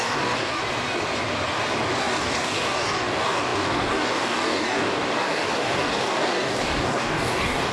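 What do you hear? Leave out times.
Train cars rolling past on the rails with a steady clatter of wheels over the rail joints and a light wheel squeal.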